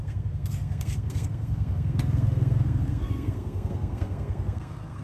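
An engine running with a low pulsing rumble, swelling louder about halfway through and then easing off, with a few light clicks early in the sound.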